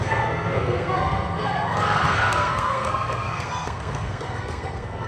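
Spectators at a basketball game talking and shouting over one another, the crowd noise rising about one and a half seconds in and easing off toward the end.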